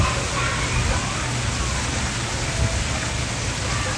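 Wind buffeting a phone's microphone outdoors: a steady low rumble with a hiss over it.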